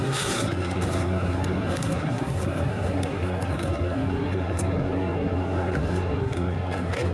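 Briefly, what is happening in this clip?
Steady low rumble and hiss of water running below a river dam, with a few light clicks and ticks scattered through.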